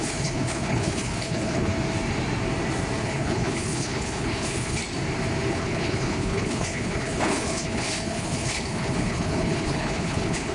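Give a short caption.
HELIOT Socksteam-MIDI sock boarding machine running: a steady mechanical din with a constant whine, broken by scattered short hisses and clicks.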